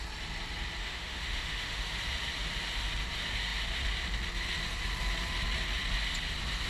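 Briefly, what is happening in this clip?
Go-kart engine running, its pitch slowly rising and falling.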